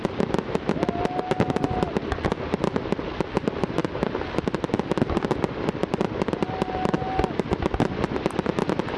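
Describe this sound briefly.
Distant fireworks going off in a dense barrage.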